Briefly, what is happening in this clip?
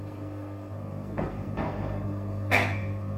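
Motor-driven paternoster storage lift for LGB model trains running with a steady hum, its shelves moving. Several clunks and knocks come through it.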